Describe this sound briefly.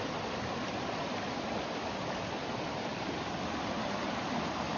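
Shallow creek rushing over rocks in a riffle, a steady even rush of water.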